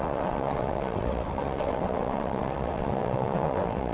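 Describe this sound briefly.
Kulik Express passenger train running along the track, its wheels rumbling on the rails with occasional clacks.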